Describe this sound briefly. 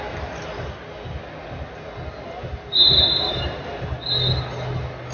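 Wrestling-arena ambience.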